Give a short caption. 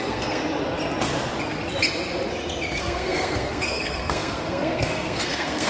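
Badminton doubles rally: rackets striking the shuttlecock again and again in quick exchanges.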